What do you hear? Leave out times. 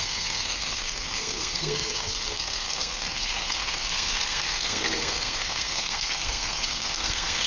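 Butter sizzling and crackling softly in a nonstick frying pan.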